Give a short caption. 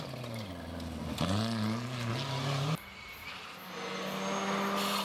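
Rally car engines driven hard, their pitch rising and falling again and again as the drivers accelerate, lift and change gear. There is tyre noise from cars sliding.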